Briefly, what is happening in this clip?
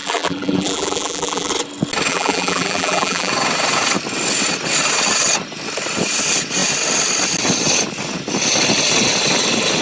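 Turning gouge cutting into a large, out-of-round log spinning on a wood lathe: a rough, continuous scraping full of rapid clicks as the tool strikes the uneven surface of the blank, with a few sudden short breaks.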